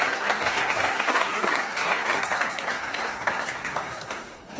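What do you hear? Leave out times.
Audience applauding after a talk.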